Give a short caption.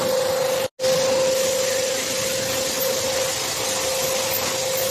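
Canister vacuum cleaner running at a steady hum with a hiss of suction.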